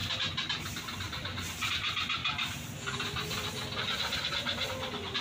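Frogs calling in rapid pulsed trills, about ten pulses a second, coming in bouts of a second or so: one at the start, one about one and a half seconds in, a longer one through the middle, and another near the end.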